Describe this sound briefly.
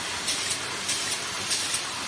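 Eraser packing machine running, wrapping erasers in paper sleeves and BOPP film: a steady mechanical clatter of quick, repeated clicks over a constant hiss.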